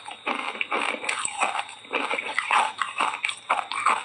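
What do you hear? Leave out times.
Ice coated in matcha powder being bitten and chewed.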